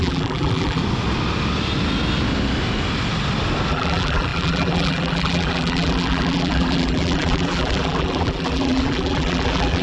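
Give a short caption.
Riding a Honda CBR250R single-cylinder motorcycle in slow, dense traffic: a steady rush of wind and engine rumble.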